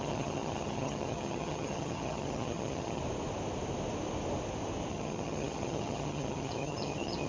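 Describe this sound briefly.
Ocean surf breaking on a beach: a steady low rush.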